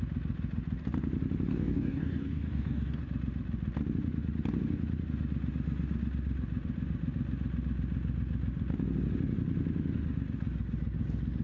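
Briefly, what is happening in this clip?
Triumph Scrambler 900's parallel-twin engine idling and running at low speed.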